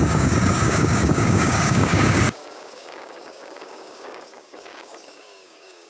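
Motorcycle riding noise, engine and wind buffeting the microphone. It cuts off abruptly about two seconds in, leaving a much quieter outdoor background.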